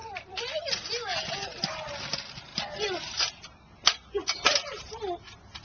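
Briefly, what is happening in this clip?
Mostly a child's voice talking. In between are stretches of rolling hiss from a Razor kick scooter's small wheels running over a concrete sidewalk.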